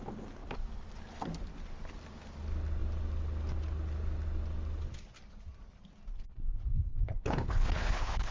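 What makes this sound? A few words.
engine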